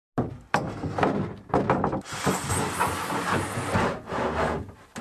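A plywood board being cut and handled: a run of irregular knocks and scrapes that starts suddenly, with a steadier stretch of hissing, scraping noise in the middle.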